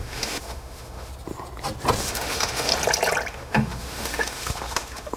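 Engine oil draining from a Toyota Prius's oil pan into a catch pan, a steady pouring splash. A sharp tool click at the start and another about three and a half seconds in.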